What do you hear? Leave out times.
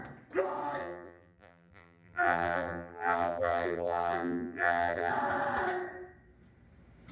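A man's voice amplified through the club PA, shouting or growling in bursts without clear words.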